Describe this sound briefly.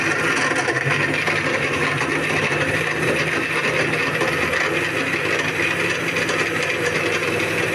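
Xtreme electric juicer-blender motor running steadily at full speed, blending a milk and strawberry shake in its glass jar.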